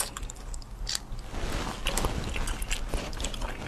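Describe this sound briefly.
Close-up eating of spicy stir-fried snails in the shell: repeated sucking and chewing.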